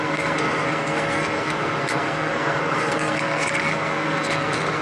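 A few faint plastic clicks as fingers pry at the housing of an old headlight switch, working it apart, over a steady background hum.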